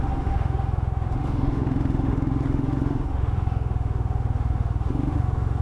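Motorcycle engine running steadily on the move, its note growing stronger for a couple of seconds from about one and a half seconds in.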